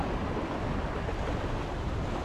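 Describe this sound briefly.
Sea surf washing against the rocks of a jetty, a steady rushing noise, with wind buffeting the microphone.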